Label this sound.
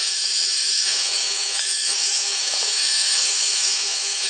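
hair dryer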